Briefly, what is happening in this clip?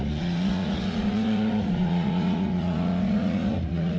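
Off-road vehicle engine driving over sand dunes.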